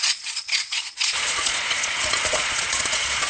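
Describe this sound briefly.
Garlic butter sauce sizzling in a skillet.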